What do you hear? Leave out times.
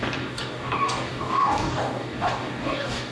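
Loud chewing and lip-smacking of sandwiches and noodles, with many short wet clicks and crunches.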